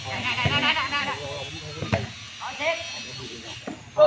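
Volleyball rally: the ball is struck with a few sharp slaps, about a second apart, while players and spectators shout.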